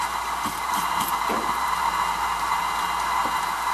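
Chinchilla nibbling a leafy twig held in its front paws: a few faint crunching clicks, about a second in, over a steady hiss.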